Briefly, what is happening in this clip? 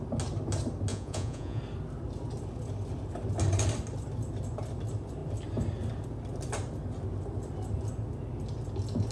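Wire whisk clicking rapidly against a stainless steel bowl as a thick egg-white and coconut-flour batter is whisked.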